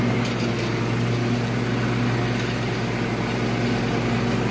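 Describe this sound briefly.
Toro riding lawn tractor's engine running steadily at an even speed while it mows grass.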